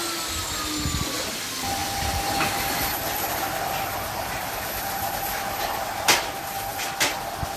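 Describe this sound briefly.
Handheld angle grinder grinding a steel knife blade.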